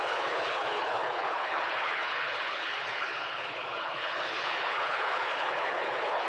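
F-35B stealth fighter hovering, its F135 jet engine and lift fan giving a loud, steady rush of jet noise with a faint high whine running through it. The whole weight of the aircraft is held up on engine and lift-fan thrust.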